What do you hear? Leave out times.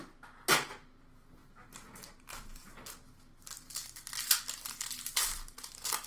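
Foil trading-card pack wrappers crinkling and being handled and torn open.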